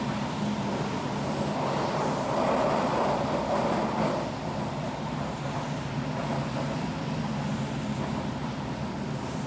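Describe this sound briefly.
Running noise of a Toei Oedo Line linear-motor subway train heard from inside the car.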